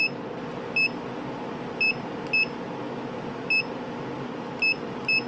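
Laser cutter control panel (Leetro MPC6515) beeping at each button press: seven short high beeps at irregular intervals as the menus are stepped through, over a steady machine hum.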